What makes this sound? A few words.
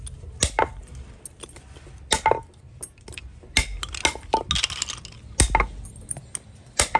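electric motor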